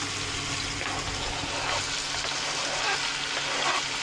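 Fresh tuna frying in a pan with a steady sizzle, with a few light clicks and scrapes of a knife on a plastic cutting board, one about a second in and more near the end as diced tomatoes are pushed into the pan.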